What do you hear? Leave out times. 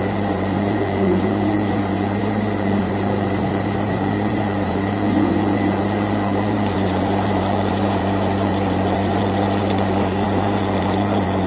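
Steady whirring of a hot-air soldering station's blower with a low electrical hum underneath, running without a break as solder on a circuit board is reflowed.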